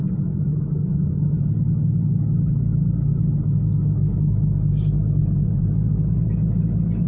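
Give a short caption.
Inside a car driving on a paved road.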